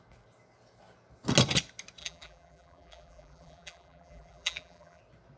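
Two hard plastic pieces being picked up and knocked together: a short burst of clattering clicks about a second in, then a few single sharp clicks.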